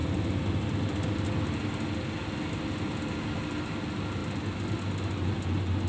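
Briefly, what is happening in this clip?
Car engine and road noise heard from inside the cabin while driving.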